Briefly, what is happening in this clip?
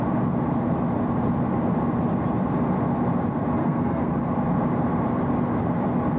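Steady drone of an airliner's jet engines and rushing air heard inside the passenger cabin.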